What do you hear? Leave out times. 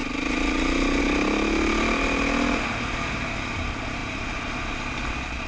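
Dirt bike engine running as it is ridden along a rough dirt trail.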